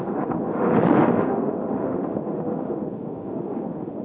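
Steady rushing noise of a car's cabin picked up by a phone microphone over a video call, swelling briefly about a second in.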